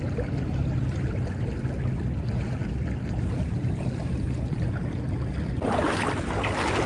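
Shallow creek water flowing steadily over rocks. About six seconds in, a louder rushing noise joins it for a second or so.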